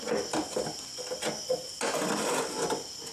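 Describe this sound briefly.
A steady high cricket-like trill.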